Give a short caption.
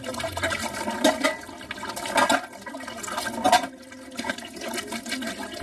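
Tap water running into a steel sink while dishes are rinsed and scrubbed, with repeated clinks and clatter of steel and plastic dishes.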